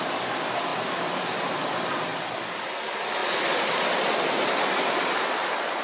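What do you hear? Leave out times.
Ocean surf washing on a beach: a steady hiss.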